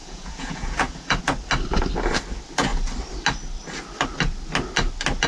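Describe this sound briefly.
Tractor cab AC control switch and its plastic roof panel being handled and fitted.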